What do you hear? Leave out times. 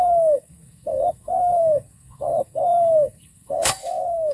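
Spotted dove cooing.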